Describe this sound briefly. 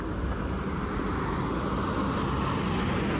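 Outdoor urban ambience: a steady rushing noise, like distant traffic or an aircraft passing overhead, that swells and eases slowly.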